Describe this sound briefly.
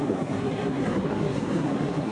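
Speedboat running fast over open water: a steady rush of engine and water noise, with wind buffeting the microphone.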